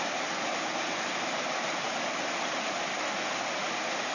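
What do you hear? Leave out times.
Whitewater rapids rushing steadily, an even churning noise that does not change or break.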